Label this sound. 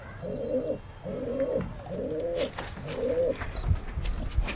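pigeon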